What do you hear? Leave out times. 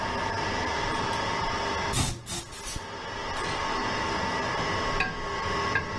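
Metal lathe spinning an alloy wheel during centre-bore boring with a carbide boring bar.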